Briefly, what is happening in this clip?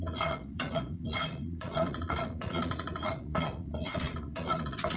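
Wooden spatula scraping and tapping against a nonstick frying pan, stirring minced garlic that is being dry-toasted with no oil, so there is hardly any sizzle.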